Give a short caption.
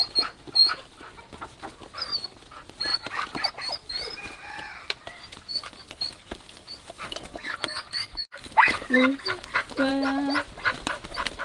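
Chickens: many short, high peeps scattered throughout, with a few lower clucks and brief voice sounds here and there.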